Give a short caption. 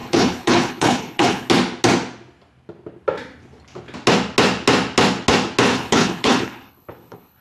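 Hammer blows on a screwdriver bit resting on the nut of a blender motor shaft, driving the shaft back down into its seat.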